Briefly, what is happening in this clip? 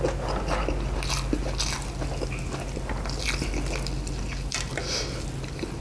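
Close-miked eating of crispy fried chicken and rice by hand: crunching bites, chewing and wet mouth sounds as irregular short clicks and crackles, over a faint steady low hum.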